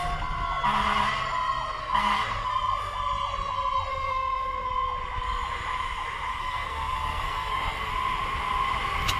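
Fire engine siren on a responding truck, sounding a long wail that falls slowly in pitch over several seconds. It plays over a steady rumble of engine and wind noise on the truck-mounted camera.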